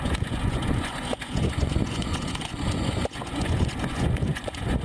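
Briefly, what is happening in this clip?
Wind buffeting the microphone of a camera on a road bike riding at racing speed, about 23 mph: a loud, low, unsteady rumble.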